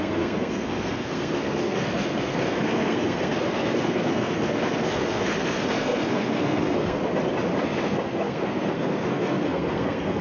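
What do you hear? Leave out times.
Freight cars of a long mixed freight train rolling past on jointed track: steady wheel and rail noise with a clickety-clack of wheels over the rail joints.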